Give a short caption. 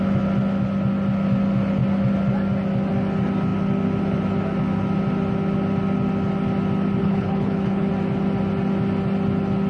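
Electric-motor-driven rice husk grinder running steadily under load, milling husks into fine powder: a constant strong hum with a few steady whining tones over a fast low pulsing.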